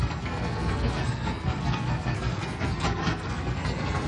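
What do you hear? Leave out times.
Miniature train rolling along its small-gauge track, heard from on board: a steady low rumble of the cars with faint clicks of the wheels over the rail joints.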